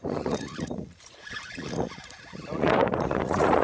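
Hooked largemouth bass thrashing and splashing at the water's surface near the bank, in irregular bursts, loudest in about the last second as it shakes free of the hook.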